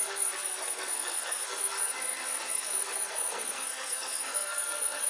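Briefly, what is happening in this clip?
Milling machine running a multi-tooth form cutter through a worm-gear blank: a steady cutting and machine noise with a quick, even pulsing and a thin high whine throughout.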